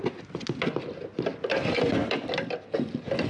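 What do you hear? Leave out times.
Wiring loom being handled on a wooden workbench.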